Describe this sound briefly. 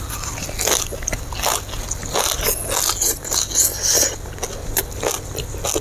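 Close-miked chewing and biting of a mouthful of raw lalapan greens and food eaten by hand.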